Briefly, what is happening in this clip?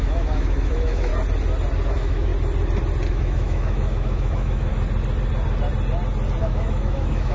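Loud, steady low rumble from amateur phone footage, with faint voices underneath.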